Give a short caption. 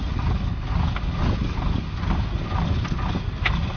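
Fishing boat's engine running with a steady low rumble. Scattered light clicks and knocks come from the gill net being shaken and cleared on deck.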